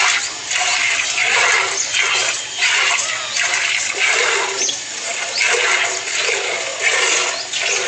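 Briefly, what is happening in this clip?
Streams of milk squirting into a steel bucket as a water buffalo is milked by hand, a steady rhythm of short hissing squirts.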